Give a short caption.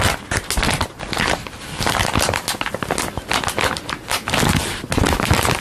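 A clear plastic bag of cotton balls being crinkled and squeezed in the hands right against the microphone: a dense run of crackles with a few short lulls.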